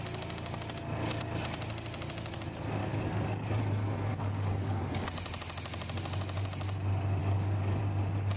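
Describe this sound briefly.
A&K Para SAW airsoft light machine gun firing on full auto in long bursts, a rapid, even rattle, over the steady drone of a John Deere Gator utility vehicle's engine.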